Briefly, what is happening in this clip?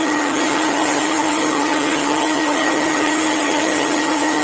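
Kirby G7 Ultimate vacuum cleaner running steadily on its hose with a floorhead attachment, a constant motor hum and whine over the rush of air, while the head is worked back and forth over a small carpet mat.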